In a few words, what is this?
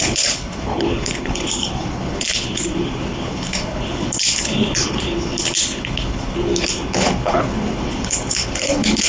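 plastic wrapper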